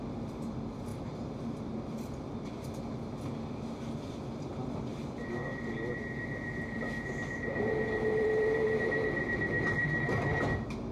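Class 710 train's door warning: a high steady beeping tone for about five seconds over the hum of the train standing at the platform, ending with a knock as the doors shut. A lower tone briefly joins about seven and a half seconds in.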